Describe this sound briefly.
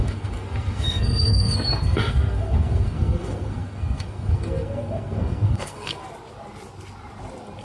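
Low rumble of handling and wind noise on the camera microphone, with scattered light clicks, as a tripod tribrach is adjusted by hand to centre its level bubble.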